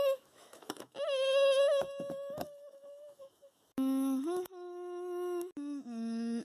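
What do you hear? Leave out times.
A child's voice making monster roars and screeches.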